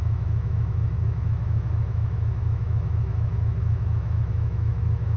ferry, machine sound on deck
recorded on night ferry trelleborg - travemuende, august 10 to 11, 2008.
Trelleborg, Sweden